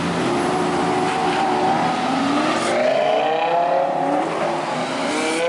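Lamborghini supercar engine revving hard as the car accelerates, its note climbing in pitch in repeated loud surges.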